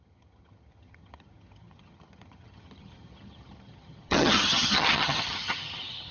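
Shoulder-fired surface-to-air missile (MANPADS) launching: a sudden loud blast about three and a half seconds in, then a rushing hiss from the rocket motor that fades over about two seconds as the missile flies off.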